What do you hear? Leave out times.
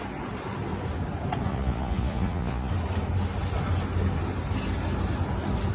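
Fishing boat's engine idling steadily with a low hum, under a haze of wind and water noise.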